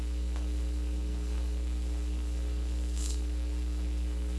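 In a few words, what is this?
mains hum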